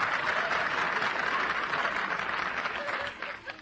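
Studio audience laughing and applauding after a punchline, dying away about three seconds in.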